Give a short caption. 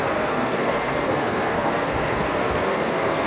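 Shallow mountain stream running over rocks and pebbles: a steady, even rush of water.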